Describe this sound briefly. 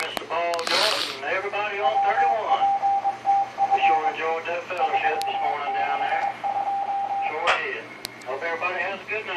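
Voices coming in over a Galaxy Saturn CB base radio's speaker, thin and hard to make out, with a steady whistling tone over them at two points.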